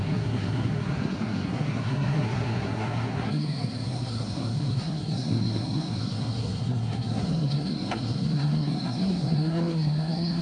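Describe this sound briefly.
Off-road trucks' engines running at low revs while crawling over rock, a steady engine hum.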